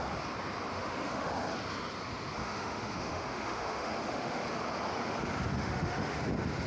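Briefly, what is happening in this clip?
Road traffic going by on a busy street.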